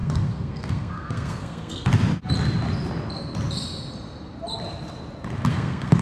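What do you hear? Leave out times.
Basketball bouncing on a hardwood gym floor during a shooting drill, several separate thuds, with short high sneaker squeaks in the latter half.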